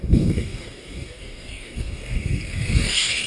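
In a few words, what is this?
RC motorcycle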